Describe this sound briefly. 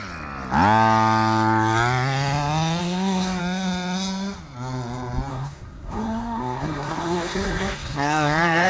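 HPI Baja 5B 1/5-scale RC buggy's two-stroke petrol engine running, its pitch rising and falling again and again as the throttle is worked.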